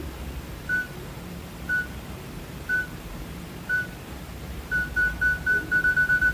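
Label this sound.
camera timer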